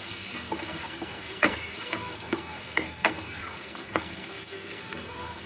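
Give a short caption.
Butter sizzling in a nonstick kadai while a wooden spatula stirs flour into chopped garlic and spring onion, cooking it into a base for the sauce.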